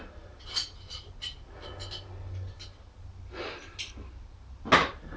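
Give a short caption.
Iron weight plates and a grip handle on a loading pin being handled: scattered metallic clinks and knocks.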